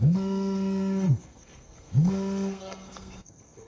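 A mobile phone on vibrate buzzing twice: one buzz of about a second, then a shorter one, each sliding up in pitch as it starts and down as it stops.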